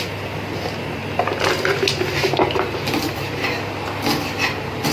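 Cooking oil poured in a thin stream into an empty aluminium cooking pot: a soft patter and splashing, with a few light clicks and knocks, the loudest a little under two and a half seconds in.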